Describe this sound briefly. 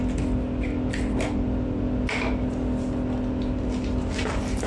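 Purified water poured from a large plastic bottle into a funnel and hose, trickling faintly into the water tank of a picosecond laser machine, with occasional sharp clicks and crackles from handling the plastic bottle. A steady low hum runs beneath.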